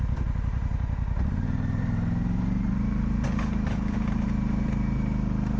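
Polaris Sportsman 850 ATV's twin-cylinder engine pulling in low range while the front plow pushes snow. About a second in, the note steadies and rises a little. A few sharp clicks come in the middle and near the end.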